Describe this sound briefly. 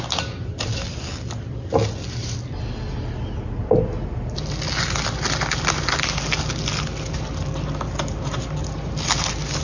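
Plastic cling wrap crinkling as it is stretched over a glass bowl and later peeled back off, in two spells of crackling with a single sharp tap between them.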